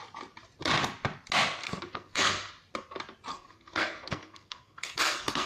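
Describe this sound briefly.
A screwdriver prying and scraping at a set-top box's plastic casing, trying to free its latches: an irregular run of sharp clicks, cracks and scrapes of hard plastic.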